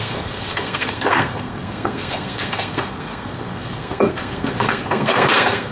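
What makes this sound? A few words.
paper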